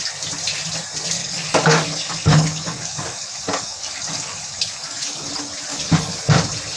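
Kitchen tap running into a sink while things are washed by hand, with several sharp knocks of kitchenware about one and a half to two and a half seconds in and twice more near the end.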